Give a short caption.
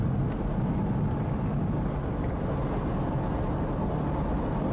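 Steady cabin drone of a 1977 Volkswagen Kombi campervan's rear air-cooled flat-four engine and road noise, cruising at a constant speed on a highway.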